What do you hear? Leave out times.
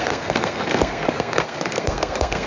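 New Year's fireworks going off: a dense, irregular crackle of firecracker pops and bursting shells, with several deeper booms among them.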